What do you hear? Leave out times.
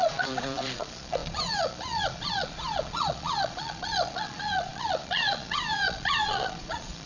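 Puppy whimpering.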